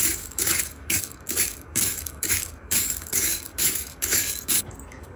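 Dry protein cereal puffs and corn flakes crunching in a regular run of about a dozen crisp crunches, roughly two a second, which stop about four and a half seconds in.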